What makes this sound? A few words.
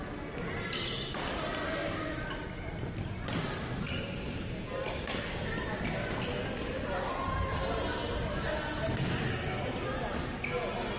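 badminton racket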